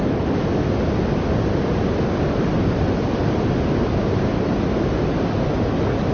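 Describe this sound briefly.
Steady rushing of fast river water, a loud even roar with no change in level throughout.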